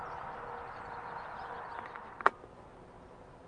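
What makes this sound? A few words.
ambience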